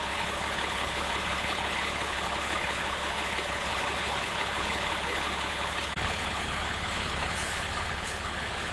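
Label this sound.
truck engine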